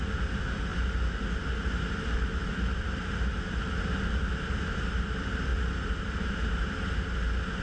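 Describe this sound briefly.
Tanarg microlight trike's engine and pusher propeller running steadily in cruise flight, a loud even drone with no changes in power.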